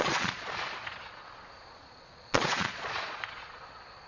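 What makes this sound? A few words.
gunshot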